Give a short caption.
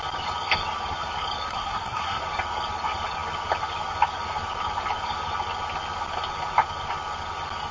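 Steady rain falling, with scattered sharp ticks of drops and a low steady rumble underneath.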